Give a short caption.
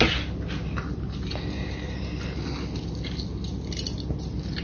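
An orange being squeezed by hand for its juice.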